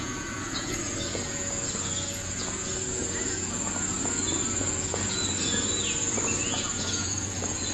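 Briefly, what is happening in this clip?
Birds chirping and calling on and off over the steady high drone of insects, with a low background hum.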